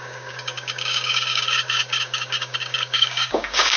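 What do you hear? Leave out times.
Milling machine running with an end mill on a gunmetal casting.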